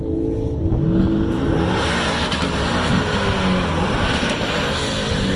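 Car engine running, its pitch rising and falling as it is revved. From about one and a half seconds in, a louder rush of noise joins it, from a car accelerating hard.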